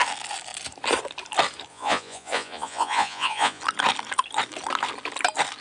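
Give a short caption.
Close-miked chewing of raw palm weevil larvae (coconut worms) soaked in fish sauce: a dense, irregular run of wet mouth clicks.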